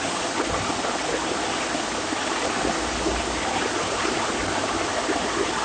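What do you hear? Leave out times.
Steady hiss of background noise with no distinct events.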